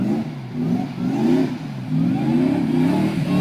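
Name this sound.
4x4 engine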